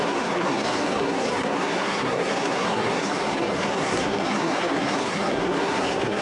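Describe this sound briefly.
Steady, dense industrial din of a large hydraulic forging press working red-hot steel.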